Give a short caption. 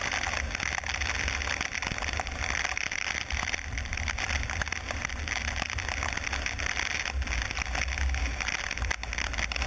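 Car driving on a rain-soaked road in heavy rain: a steady low rumble of wind and road noise under a constant hiss of rain and tyre spray.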